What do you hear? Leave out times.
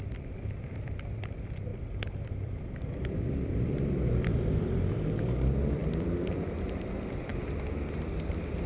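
Heavy rain heard from a bike-helmet camera.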